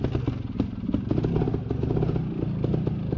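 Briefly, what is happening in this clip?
Beta trials motorcycle engine ticking over at low revs as the bike climbs over boulders, blipped into short sharp revs several times.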